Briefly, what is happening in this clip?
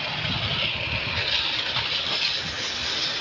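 Battery-powered toy army tank running across a concrete floor.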